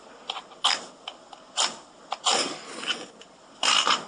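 Lips smacking on a cigar while puffing: about seven soft, short smacks and clicks at irregular intervals.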